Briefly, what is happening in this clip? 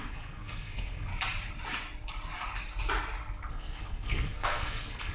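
Papers being handled at a meeting table: scattered rustles and light knocks.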